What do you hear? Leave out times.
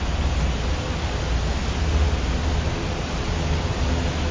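Steady, even background noise with a fluctuating low rumble underneath and no distinct events.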